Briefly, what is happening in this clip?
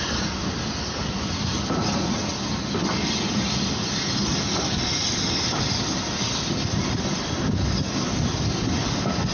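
A steam-hauled heritage train pulling away from a station and gathering speed.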